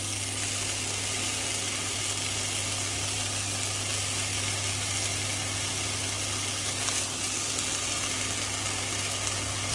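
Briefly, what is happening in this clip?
Lemongrass, ginger and garlic frying in a stainless steel pot.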